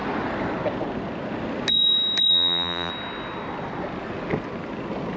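Bicycle bell on a Brompton folding bike rung twice in quick succession, each strike ringing out clearly and fading over about a second, to warn a pedestrian walking ahead on the bike path. Steady traffic and wind noise runs underneath.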